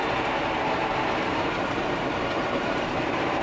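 Caterpillar bulldozer's diesel engine running steadily under load, heard from inside the cab, with a faint whine held over the drone of the engine.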